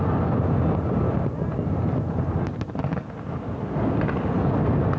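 Aerial fireworks display heard from afar: a continuous low rumble of shell bursts, with a couple of sharp cracks about two and a half to three seconds in and a few more a little after four seconds.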